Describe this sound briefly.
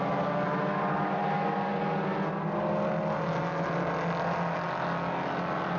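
Historic formula race cars' engines at full throttle as a field of single-seaters accelerates up a hill. Several engine notes overlap, each rising and falling in pitch, with recurring swells of hiss as cars go by.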